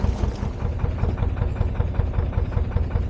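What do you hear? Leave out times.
Narrowboat engine running with a fast, even chugging.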